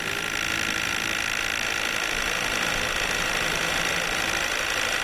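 High-pressure 1,500 PSI misting pump running steadily with a whine of several steady tones, and a misting nozzle hissing as it sprays fine mist.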